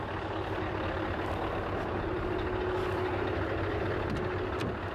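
Heavy truck's diesel engine running close by as the tractor unit pulls up, a steady rumble with a constant hum that grows a little louder. Two short clicks come near the end.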